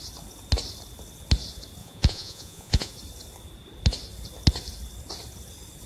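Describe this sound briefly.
A series of sharp, short clicks, about eight of them at roughly even intervals.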